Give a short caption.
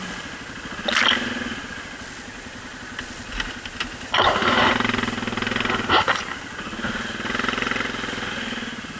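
Suzuki King Quad ATV engine running, swelling with bursts of throttle and dropping back between them. About five sharp knocks stand out.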